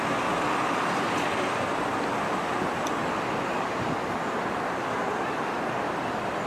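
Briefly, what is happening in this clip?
Bombardier R62A subway train running along the elevated track: a steady rumble of wheels on rails.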